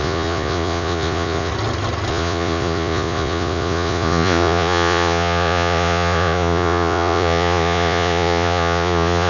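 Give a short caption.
V8 jet sprint boat engine heard from the cockpit.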